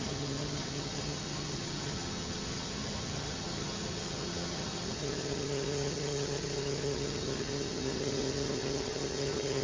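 Steady hiss and low hum of the recording's background noise, with no other sound; a faint steady tone joins about halfway through.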